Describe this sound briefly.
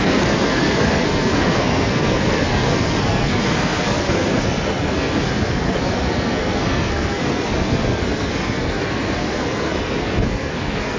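Rough storm-surge surf breaking on the shore, a continuous rush of waves, with wind buffeting the microphone.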